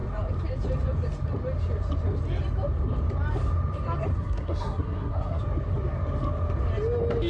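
Steady low rumble inside a moving sprinter commuter train, with a steady high tone running through it and faint murmur of other passengers' voices.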